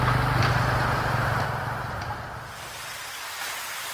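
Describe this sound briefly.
Motor scooter riding through floodwater on a road. Over a steady rush of water.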